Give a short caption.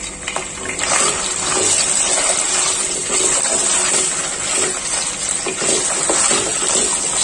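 Paneer cubes frying in hot oil in a pan.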